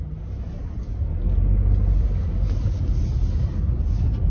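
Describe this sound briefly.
Car engine running, heard from inside the cabin.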